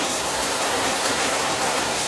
Mild Rain ambience edlarez vsnr